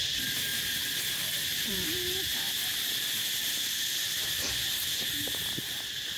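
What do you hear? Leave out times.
Steady high-pitched drone of insects calling in the surrounding trees.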